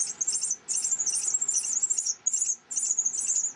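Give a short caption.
Pearly-eyed thrasher nestlings begging for food.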